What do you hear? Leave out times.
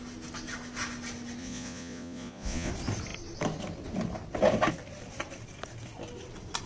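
Plastic door bins and glass shelves of an LG refrigerator knocking and rattling as they are handled and set back in place: scattered sharp knocks.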